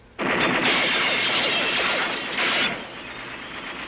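A sustained burst of M60 machine-gun fire in a film soundtrack, starting suddenly about half a second in and lasting about two and a half seconds, then dropping to a quieter clatter.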